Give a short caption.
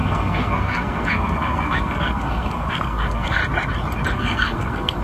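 French bulldog and Chinese Shar Pei puppies play-fighting, making a rapid string of short, nasal vocal noises from their mouths and noses.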